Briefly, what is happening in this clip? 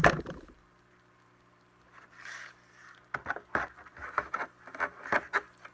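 Handling noise from a boxed toy figure in a clear plastic window package.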